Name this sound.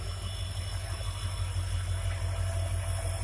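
diesel train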